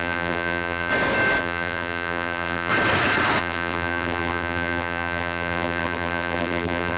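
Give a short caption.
Freight train cars rolling steadily past at close range, wheels on rail, with a steady high-pitched ringing.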